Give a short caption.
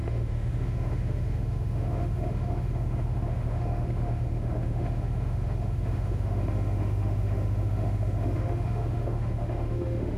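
Twin piston engines of a Britten-Norman Islander running steadily at low taxi power, heard from inside the cockpit, with a deep propeller drone.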